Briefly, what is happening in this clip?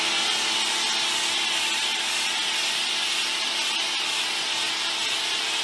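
Greenworks 1700 PSI electric pressure washer starting up the moment the trigger is pulled and running steadily, its motor humming under the loud hiss of the spray as it lays soap from the soap dispenser bottle on the wand onto a car's side.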